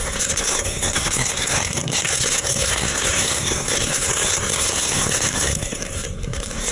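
Plastic shopping bag and cellophane toy packaging crinkling and rustling as a hand rummages through it, a dense crackle that eases off near the end.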